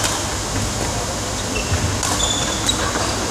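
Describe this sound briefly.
Badminton rally: sharp cracks of rackets hitting the shuttlecock.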